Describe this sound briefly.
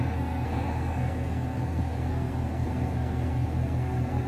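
Mobile crane's diesel engine running steadily, a low drone with faint steady tones above it.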